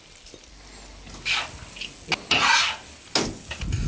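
Carrots being stirred in a kazan of frying plov with a metal utensil: scraping swishes and a few sharp clacks of metal on the pot, over a low sizzle. The cold carrots just added have stopped the vigorous frying in the kazan.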